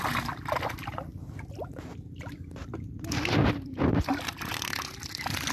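Shallow muddy water sloshing and splashing as hands work in it, with two loud heavy splashing hits about half a second apart near the middle.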